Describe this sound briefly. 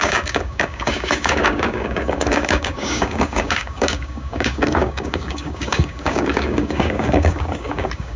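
A cat batting and rolling against a plastic ring track toy.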